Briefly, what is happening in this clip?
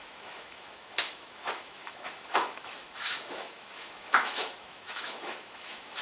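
Karate kata movements: the cotton gi and hands give three sharp snaps among softer swishes as blocks and strikes are thrown.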